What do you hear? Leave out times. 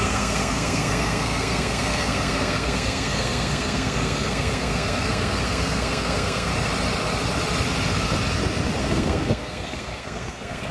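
A 2017 Hitachi ZX250LC-6 tracked excavator's Isuzu four-cylinder diesel runs steadily while the machine turns and moves on its tracks.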